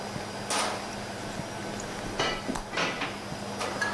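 Light clinks and knocks of a steel jigger and a glass bottle against glassware and the bar top while a measure is poured: one knock under a second in, then three close together near the three-second mark, over a low steady hum.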